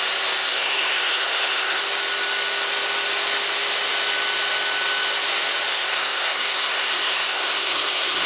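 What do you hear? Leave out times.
DeWalt benchtop table saw running at speed with a steady motor whine while a crosscut sled feeds Honduran mahogany through the blade.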